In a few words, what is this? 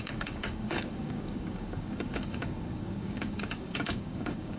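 handling noise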